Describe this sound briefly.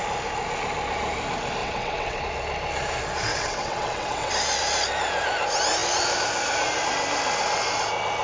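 Huina RC excavator's electric drive whining steadily while its metal bucket scrapes through dirt and tips soil into a toy dump truck's plastic bed.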